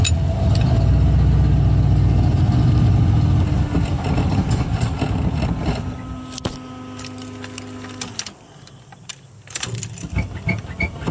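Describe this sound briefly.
1935 Buick sedan street rod's engine on a cold start: clicks and rustling.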